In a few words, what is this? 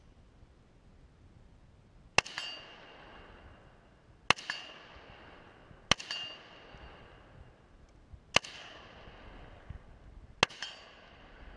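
rifle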